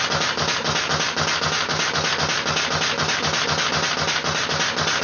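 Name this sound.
cutting machine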